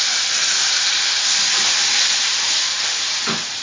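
Chopped onion hitting hot oil in a kadai, sizzling with a loud, steady hiss that eases a little near the end.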